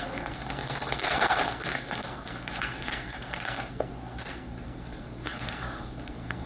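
Crinkling of a baseball card pack wrapper being torn open and the cards pulled out, loudest about a second in, then thinning to lighter, scattered rustles.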